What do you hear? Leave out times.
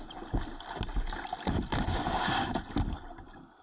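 Whitewater rushing and splashing around a kayak's bow-mounted action camera as it runs rapids, water slapping the camera with many sharp splashes.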